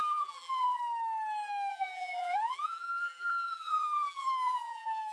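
Fire truck siren wailing: each cycle rises quickly in pitch, then falls slowly for about three seconds. A new rise starts about two and a half seconds in.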